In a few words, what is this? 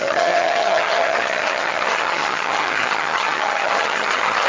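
crowd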